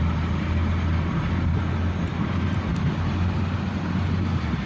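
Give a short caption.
Steady low mechanical drone of an engine running.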